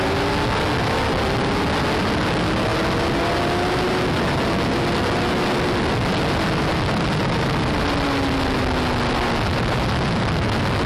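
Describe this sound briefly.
Yamaha sport motorcycle engine at high revs on track, heard from a camera on the bike: the pitch climbs and steps down as it shifts up through the gears.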